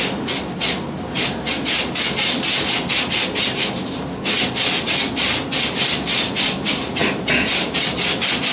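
A 3-inch paintbrush swept lightly back and forth over wet paint on a wall, a faint, rhythmic bristle swish of several strokes a second. The strokes are blending the paint while it thins and dries. There is a short pause about three seconds in.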